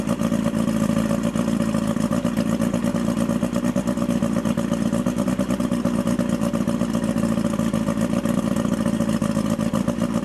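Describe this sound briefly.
1994 Mariner 40 hp two-stroke outboard motor running out of the water on a hose-fed flush attachment.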